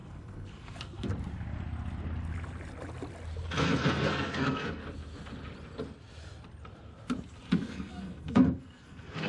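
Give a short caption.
Aluminum solo canoe being run ashore.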